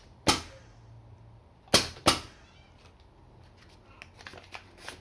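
Four short ripping sounds in two quick pairs, as the paper backing is peeled off a strip of double-sided grip tape by hand. Light crinkling of the paper follows near the end.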